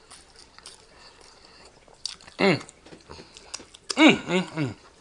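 Close-miked mouth sounds of a man eating fries with his fingers: chewing, lip-smacking and finger-licking clicks. There is a short falling vocal sound about two and a half seconds in and three more in quick succession around four seconds in.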